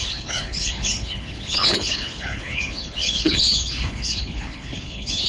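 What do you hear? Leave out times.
Pet parrots chirping: many short, high calls overlapping without a break.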